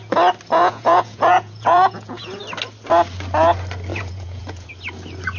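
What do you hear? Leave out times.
Chickens calling.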